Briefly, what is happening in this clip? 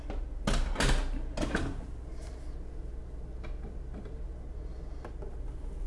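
Plastic knocks and scraping clicks as a curved monitor's back is worked onto the mounting tabs of its stand.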